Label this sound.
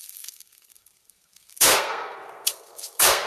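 pistol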